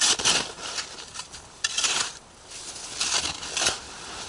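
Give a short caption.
Fiskars snow shovel scraping and scooping packed snow in repeated short strokes.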